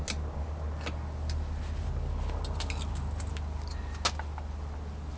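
Ratchet and wrench clicking, with light metal clinks, as a bolt on a seal-installer tool is turned against a Unimog front hub, drawing the tool in to press the hub seal's metal ring home. Under it runs a steady low machine hum.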